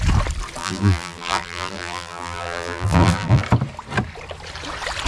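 Irregular knocks and thumps on the hull of an outrigger boat as a squid gill net is piled into it, the loudest thump about three seconds in.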